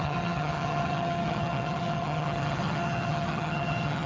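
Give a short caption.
Claas Jaguar 970 forage harvester with its MAN V8 engine running under load while chopping sorghum, a steady heavy engine sound with a constant high whine over it.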